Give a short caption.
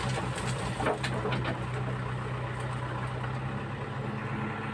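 JCB backhoe loader's diesel engine running steadily, heard from the operator's cab, with many sharp knocks and clanks as the backhoe arm and bucket are worked through brush.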